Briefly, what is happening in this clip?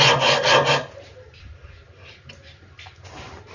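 Homemade bow sander, a strip of aluminium oxide sandpaper in a bow frame, rubbed back and forth in rapid strokes over a curved wooden workpiece.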